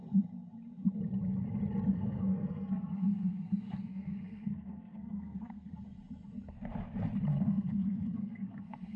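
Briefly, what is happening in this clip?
Underwater sound through a dive camera's housing: a scuba diver breathing on a regulator.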